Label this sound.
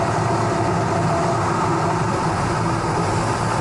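wind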